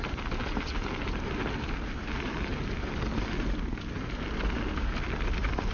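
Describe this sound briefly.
Mountain bike riding down a dirt and rock singletrack: tyres rolling over dirt and rock, and the bike knocking and rattling over bumps, under a steady low rumble of wind buffeting the action camera's microphone.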